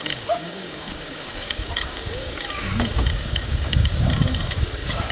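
Rural outdoor ambience: a steady high insect drone with many short, scattered bird chirps. A low rumbling noise comes in about three seconds in and lasts a couple of seconds.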